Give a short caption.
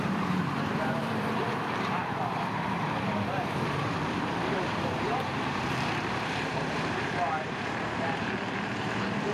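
Engines of a field of Pure Stock race cars running steadily as the pack circles a short oval, with an indistinct voice underneath.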